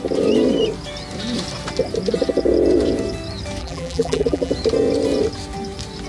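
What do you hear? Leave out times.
Domestic pigeons cooing.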